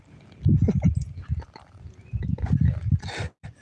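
A man laughing in short pulsed bursts, first about a second in and again about two and a half seconds in.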